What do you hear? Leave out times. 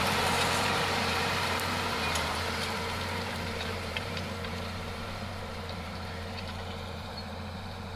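John Deere 4440 tractor's diesel engine running steadily under load as it pulls a liquid fertilizer applicator. It grows louder as the tractor passes close by.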